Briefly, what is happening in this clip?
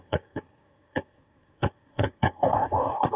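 A series of light, irregularly spaced clicks and ticks.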